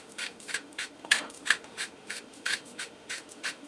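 Hand-held pepper grinder being twisted, cracking peppercorns in short gritty grinding strokes about three times a second.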